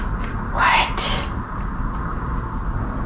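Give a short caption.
A woman whispering under her breath, breathy and hushed, over a low steady room hum.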